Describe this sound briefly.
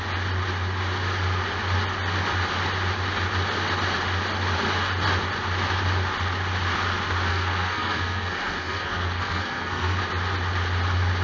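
Car driving at road speed, heard from inside: a steady low drone of engine and tyre noise on asphalt.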